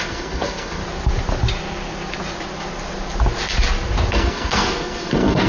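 Scattered light clicks and knocks, with dull thumps and a busier clatter in the second half.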